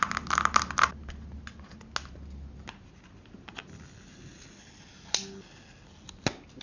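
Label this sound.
nail tapping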